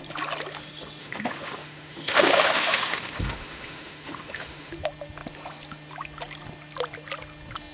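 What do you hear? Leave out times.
A hooked peacock bass thrashing and splashing at the water's surface, in several short bursts.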